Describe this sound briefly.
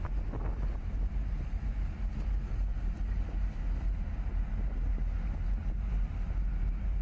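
Steady low rumble of a boat engine running, mixed with wind buffeting the microphone and the rush of choppy water.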